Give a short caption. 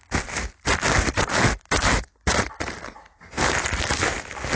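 Brush sweeping and scratching over a foam microphone windscreen right at the microphone.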